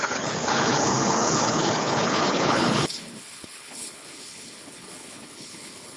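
Laser cutting machine cutting steel plate: the loud, steady hiss of the assist-gas jet through the cutting nozzle. About three seconds in it drops suddenly to a quieter, steady hiss as a second machine cuts thin sheet.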